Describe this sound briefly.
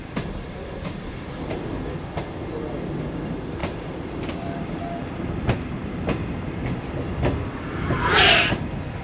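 Greenline Express passenger train running on the track.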